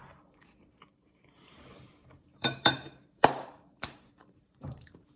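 A few sharp clinks and knocks, four in under two seconds starting past the middle: a metal fork against a plate and hands clapping.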